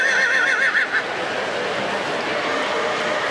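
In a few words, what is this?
horse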